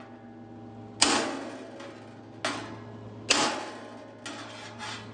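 Hammer striking a rounded-end chisel tool held on a sheet-metal panel, setting a flute groove in it: three sharp metallic strikes a second or so apart, each ringing briefly, then a lighter tap.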